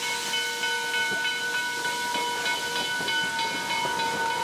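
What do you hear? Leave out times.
Steam locomotive's six-chime boiler-tube whistle blowing one long chord over loud steam hiss as the engine passes.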